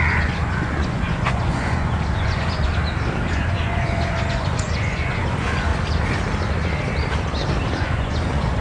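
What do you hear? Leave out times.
Birds calling: scattered short calls throughout.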